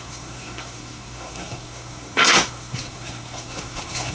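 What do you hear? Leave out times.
A few light clicks and knocks of small fly-tying tools being handled and set down on the bench.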